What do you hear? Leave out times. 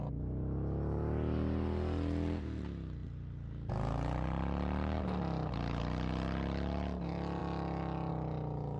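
Harley-Davidson Road Glide Special's V-twin engine and exhaust, heard through both the stock mufflers and Tab Performance Zombie slip-on mufflers, in a run of edited clips of revving and ride-bys. The pitch climbs and falls with throttle and gear changes, and the sound jumps abruptly several times where one clip cuts to the next.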